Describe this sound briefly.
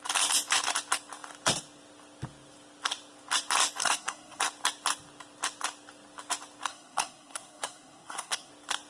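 MF3RS3 M 3x3 speedcube, freshly tensioned and lubed, turned fast through a timed solve: runs of quick plastic clacks from the layers turning, broken by short pauses.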